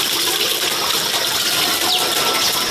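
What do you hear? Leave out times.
Water sloshing and gushing.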